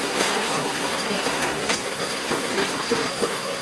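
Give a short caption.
Train rolling along the rails: a steady running noise with many faint wheel clicks and a steady whine from the wheels.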